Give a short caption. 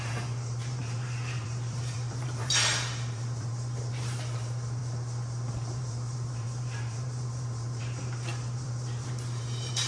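Scattered metal clinks and knocks as a manual lever tubing bender and a 1¾-inch steel tube are handled and worked, over a steady low hum.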